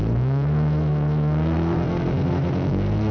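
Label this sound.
motorcycle exhaust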